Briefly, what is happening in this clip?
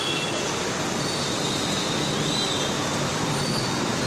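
Steady road traffic on a waterlogged street: motorbike and auto-rickshaw engines and tyres running through standing floodwater.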